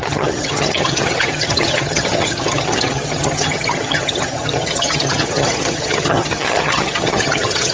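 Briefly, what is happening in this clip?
Kitchen tap running into a stainless steel sink as raw chicken is rinsed by hand.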